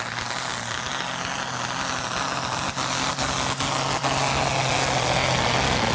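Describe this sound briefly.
Turbocharged diesel pulling tractor running hard down the track.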